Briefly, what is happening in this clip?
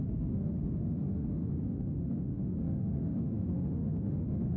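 Jet airliner's engines and rushing air heard inside the cabin at takeoff thrust: a loud, steady low rumble through the takeoff run and the climb-out.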